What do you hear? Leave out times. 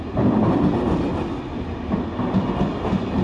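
Eurostar Class 373 train pulling out and gathering speed as it passes close by.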